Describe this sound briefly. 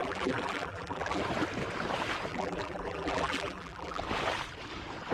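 A retriever dog swimming through duckweed-covered swamp water close by.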